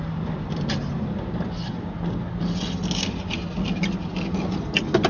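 A person drinking from a plastic cup, with a short sip or slurp about three seconds in and a few small mouth clicks near the end, over the steady low hum of a car's interior.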